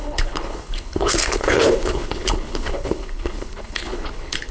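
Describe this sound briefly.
Close-up biting and chewing of a large fresh strawberry: wet mouth clicks and smacks.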